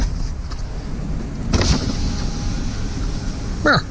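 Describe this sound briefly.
Steady low rumble of a vehicle driving.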